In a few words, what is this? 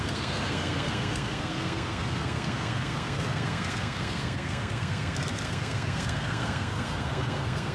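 street traffic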